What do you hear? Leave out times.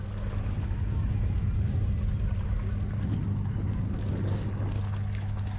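A boat's engine running with a steady low hum, with wind and water noise around it.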